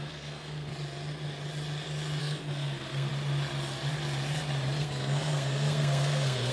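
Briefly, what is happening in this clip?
Hot farm class pulling tractor's diesel engine at full throttle dragging a weight-transfer sled. It grows louder and its pitch sags lower as the sled's load builds.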